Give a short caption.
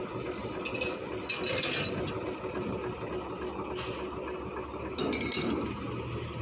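Small narrow-gauge diesel locomotive idling steadily, with about six sharp metallic clinks and clanks spread through as its coupler and safety chains are handled during coupling.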